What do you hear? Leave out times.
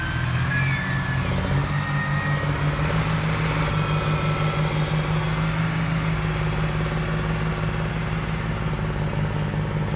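John Deere 8530 tractor's diesel engine running steadily under load while pulling an 11-shank V-ripper subsoiler.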